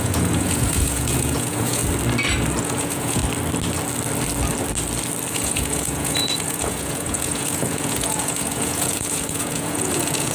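Sliced garlic frying in hot cooking oil: a steady sizzling hiss with many small crackles.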